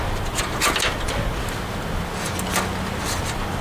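Guy wire being twisted back on itself by hand: a few sharp clicks and scrapes of the wire, the loudest about a second in.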